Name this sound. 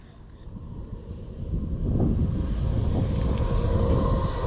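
engine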